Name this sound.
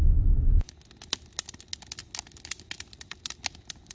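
campfire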